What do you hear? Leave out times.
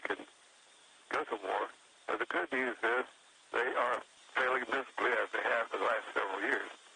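Speech only: a man talking in phrases with short pauses, his voice thin like a telephone line.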